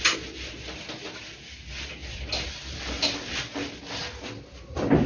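Whiteboard duster rubbing across a whiteboard in a series of short scratchy wiping strokes, with a soft dull thump near the end.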